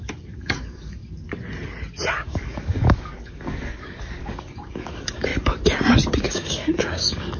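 A person whispering, with scattered clicks and knocks, the sharpest about three seconds in.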